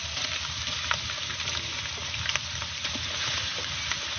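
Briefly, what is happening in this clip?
Ground spices and paste frying in oil in a large aluminium pot, crackling steadily with many fine ticks while stirred with a bamboo stick.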